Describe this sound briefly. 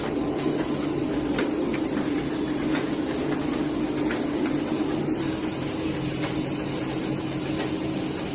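Small sheet-fed offset printing press running, a steady machine hum with light, regular clicking from its moving parts.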